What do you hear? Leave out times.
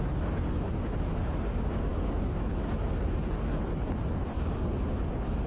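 Storm wind blowing hard across the microphone at sea, a steady, loud rush heavy in deep rumble.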